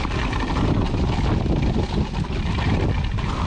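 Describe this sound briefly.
Wind rushing over the camera microphone with tyres crunching over loose rock and a 2022 Pivot Firebird full-suspension mountain bike rattling and clattering at downhill race speed, with frequent short knocks from hits on the rocks.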